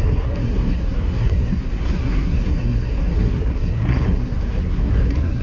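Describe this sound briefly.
Wind rushing over the camera microphone, and the knobby tyres of a Norco mountain bike rolling fast over dirt and leaf litter on a singletrack descent. Scattered knocks and rattles come from the bike over bumps.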